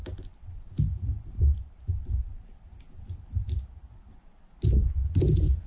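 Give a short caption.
Hands handling small metal parts of a Penn International II 50T reel's spool and drag assembly: light clicks and rubs as a tiny screw is fingered into place.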